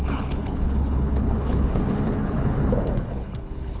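Steady low rumble of vehicle traffic on the causeway bridge overhead, with a few faint ticks.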